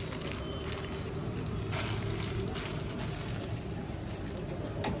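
Busy street-food kitchen ambience: a steady low rumble with a few light clicks and knocks, about two seconds in and again near the end.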